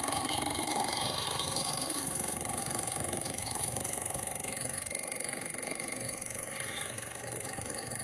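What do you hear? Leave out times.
Chinon Sound 9500 Super 8 sound projector running steadily, the even mechanical noise of its film transport and motor.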